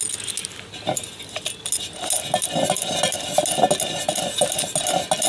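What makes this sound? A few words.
kitchen utensils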